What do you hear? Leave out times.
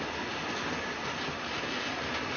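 A long train of Belgian SNCB passenger coaches rolling slowly past: a steady rumble and rattle of wheels on rails.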